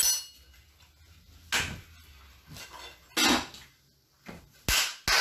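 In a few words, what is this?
kitchen handling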